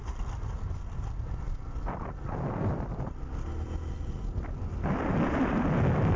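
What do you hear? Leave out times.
Wind buffeting the microphone of a camera on a moving motorcycle, over a steady low rumble of the ride.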